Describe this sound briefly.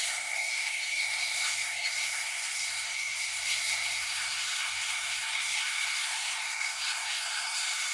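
High-speed handheld rotary tool with a sanding drum running against the brass of a cartridge-case lighter: a steady high whine that dips in pitch now and then as it bears on the metal.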